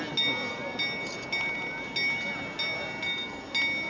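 The Prague Astronomical Clock's bell being struck over and over, about once every two-thirds of a second, each strike ringing on into the next, over the murmur of a crowd.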